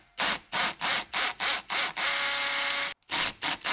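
DeWalt cordless drill boring through a plastic radiator cover. The trigger is pulsed in about eight short bursts, then held for about a second with a steady motor whine that stops abruptly, then pulsed a few more times near the end.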